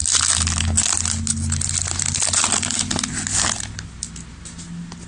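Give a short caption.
Foil wrapper of a 2000 Topps Season Opener football card pack crinkling and tearing as it is ripped open.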